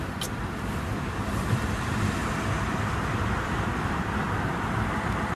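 Steady road and engine noise of a moving car, heard inside the cabin, cutting off suddenly near the end.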